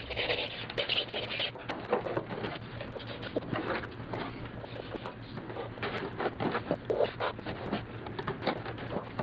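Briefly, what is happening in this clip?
Western red cedar strips scraping and rubbing against each other, with many short clicks and knocks, as a tapered strip is shaved and test-fitted into the kayak deck.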